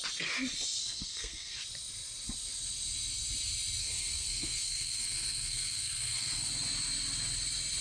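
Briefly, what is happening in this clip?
Hydrogen gas hissing steadily out of a homemade caustic-soda-and-aluminium generator's cylinder valve into a balloon as it inflates.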